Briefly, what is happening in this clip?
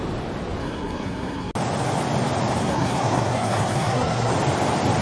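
Fast-flowing floodwater rushing as a steady, dense wash of noise.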